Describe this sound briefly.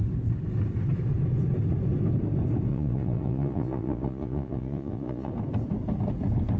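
Spinning cloth brushes of an automatic car wash slapping and rumbling against the car, with water spraying on the glass, heard muffled from inside the cabin.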